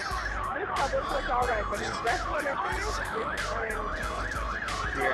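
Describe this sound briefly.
An emergency-vehicle siren in fast yelp mode.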